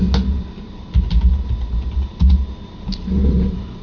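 Typing on a computer keyboard: a handful of separate key presses, spaced irregularly, each with a sharp click and a low thud, as a password is entered.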